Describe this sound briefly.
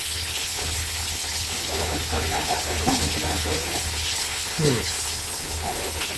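Stir-fry sizzling steadily in hot oil in a frying pan.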